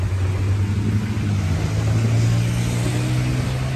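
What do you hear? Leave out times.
Heavy rain and tyre hiss on a wet city street.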